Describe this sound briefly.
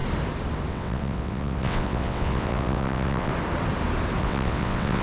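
Sea surf breaking and washing on the shore.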